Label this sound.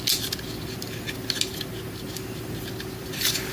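electric screwdriver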